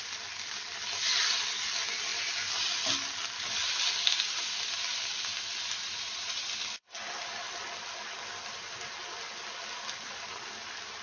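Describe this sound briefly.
Chicken gizzards with onion and ginger sizzling in a nonstick wok while a spatula stirs them.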